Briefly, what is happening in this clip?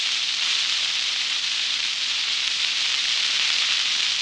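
Tyres rolling on a gravel road, a steady hiss of grit under the wheels.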